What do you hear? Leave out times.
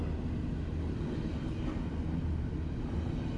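Double-stack container freight train rolling past at close range: steady rumble and rattle of steel wheels on rail.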